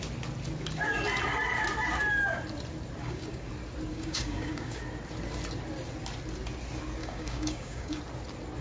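A rooster crowing once, about a second in, for about a second and a half, over a low steady background hum.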